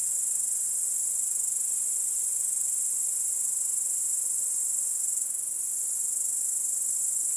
WLD cicadas under a bridge, south Estonia
cicadas and an occasional fish sound under a bridge by the Ahja river